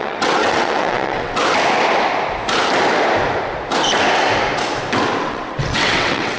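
Squash rally: the hollow rubber ball is struck by the rackets and smacks off the front wall about seven times, roughly once a second. Each hit is a sharp crack that echoes around the court.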